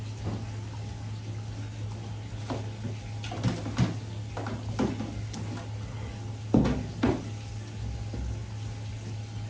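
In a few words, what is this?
cutting board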